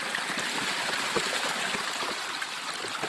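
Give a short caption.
Steady rush of a shallow river running over rocks, with a few sharp knocks.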